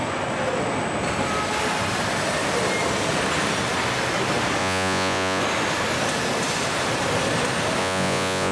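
Steady, even noise of a car assembly plant floor: machinery and air handling running together with no distinct knocks or tones, the hiss growing brighter about a second in.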